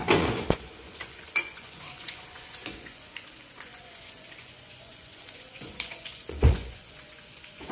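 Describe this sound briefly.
Boiled potato chunks sizzling as they fry in hot oil in a pan, with a steel slotted spatula clinking and scraping against the pan and a steel plate as the potatoes are lifted out.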